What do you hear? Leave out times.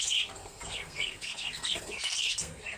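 A flock of budgerigars chattering in quick, busy chirps, with wings flapping now and then as birds fly in and out.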